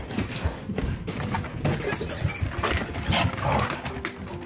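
Small dogs scrambling to and through the back door, their claws clattering on the wooden floor, with a loud rattle and a brief high squeak about two seconds in as the door goes.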